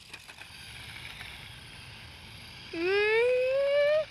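A person's voice gives one drawn-out, rising call lasting about a second, starting some three seconds in and breaking off abruptly, after faint outdoor background noise.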